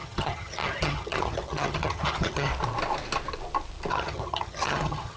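Plastic makeup cases, tubes and brushes clicking and knocking on a wooden tabletop as hands feel among them, a dozen or so irregular taps.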